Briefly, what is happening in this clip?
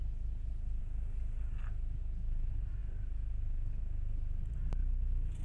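Land Rover Freelander 1 TD4 heard from inside its cabin, driving slowly along a rutted lane: a steady low rumble from the engine and the body on the rough ground, with a few light knocks.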